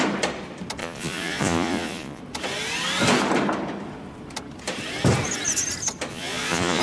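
Small electric utility cart's motor whining up over and over as it lurches back and forth, with several thumps as it bumps against the tunnel walls.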